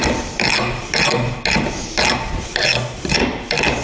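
Rasp filing the rough top of a hardwood hammer handle wedged into a ball peen hammer head, to finish it flush. It goes in regular push strokes, about eight of them, roughly two a second.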